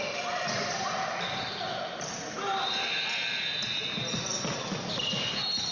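Basketball bouncing on a hardwood gym floor, with sneakers squeaking and a crowd of voices chattering and calling out, echoing in a large gym.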